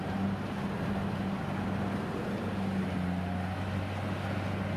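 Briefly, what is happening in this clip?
Kubota DC-70G combine harvester's diesel engine running steadily under load as the machine crawls on its tracks through soft, sticky paddy mud.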